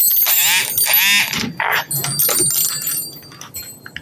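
A dog vocalizing: two drawn-out, wavering whines in the first second and a half, followed by a few shorter, quieter noises.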